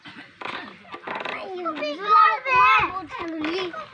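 Children's high-pitched voices talking and calling out while they play, loudest about two and a half to three seconds in.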